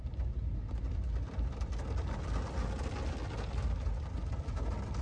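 Storm rain falling heavily, a steady hiss with fine patters through it, under a deep rumble of gusting wind on the microphone.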